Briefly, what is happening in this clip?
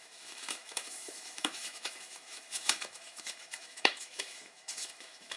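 Paper and thin card rustling as a warranty card and a folded card leaflet are handled and opened, with several short sharp flicks of the card scattered through.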